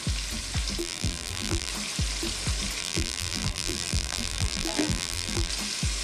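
Battered pork pieces deep-frying in hot oil in a wok: a steady, dense sizzle. A regular low thump about three times a second runs underneath.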